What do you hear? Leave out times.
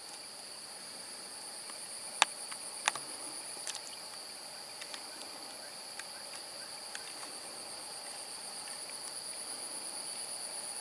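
Insects chirping steadily in two high-pitched bands.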